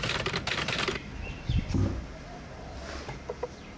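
Metal door knob and latch rattling with a quick run of clicks for about a second as a door is opened, followed by a dull thump about two seconds in.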